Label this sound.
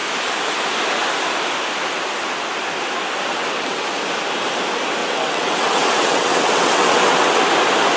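ocean waves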